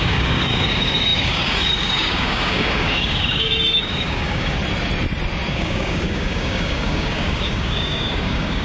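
Busy city road traffic: a steady rumble of vehicle engines and road noise, with a short horn toot about three seconds in.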